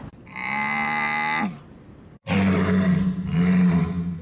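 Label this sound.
camel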